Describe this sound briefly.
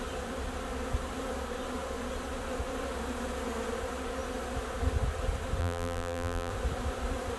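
Steady buzzing of a large swarm of honey bees crowding at a hive entrance as the swarm is hived and walks in.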